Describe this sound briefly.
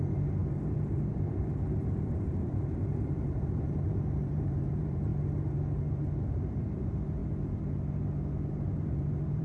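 Boeing 777-200ER's Rolls-Royce Trent 892 turbofans at takeoff thrust, heard inside the cabin over the wing: a loud, steady engine drone with a strong low hum as the airliner lifts off and climbs out.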